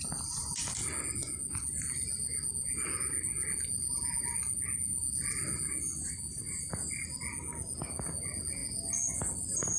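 Small birds chirping in short, repeated calls over a steady high-pitched whine. A sharp click comes about half a second in, and a few more near the end.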